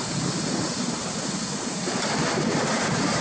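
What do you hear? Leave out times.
Suzuki Alto Works' 660 cc turbocharged three-cylinder engine idling steadily with the bonnet open.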